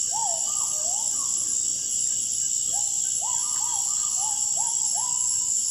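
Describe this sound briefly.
A steady, high-pitched insect chorus with a bird calling in three bursts of short, rising whistled notes.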